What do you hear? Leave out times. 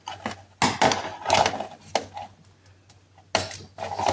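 Screwdriver prying and scraping at a stuck thermostat in its housing on a Ford 3.5L EcoBoost engine: a run of irregular clicks, taps and short scrapes in clusters, with the thermostat not yet coming free.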